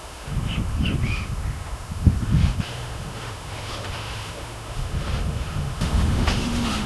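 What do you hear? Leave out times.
A garden rake dragged through loose soil in irregular scraping strokes as the beds are levelled. Birds call over it.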